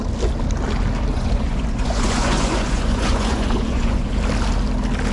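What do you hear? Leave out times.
Steady low outdoor rumble with a constant low hum underneath.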